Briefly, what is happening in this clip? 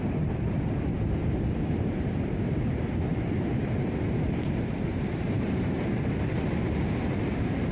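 Surf washing steadily over a sandy beach, with wind buffeting the microphone.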